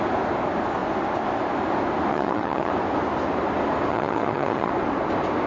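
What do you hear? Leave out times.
Steady roar of an airliner cabin in flight, holding even throughout, with a few faint clicks.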